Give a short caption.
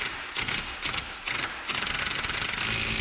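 DeWalt cordless impact wrench hammering a front-suspension nut tight on a truck's spindle, a loud rapid rattle of impacts with a motor whine under it.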